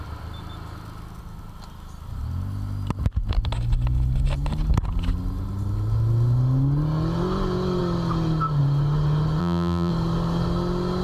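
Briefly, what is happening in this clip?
Perodua Kenari's transplanted Daihatsu K3-VET 1.3 turbo four-cylinder under hard acceleration, heard from inside the cabin. The engine note climbs in pitch, drops at two gear changes and climbs again.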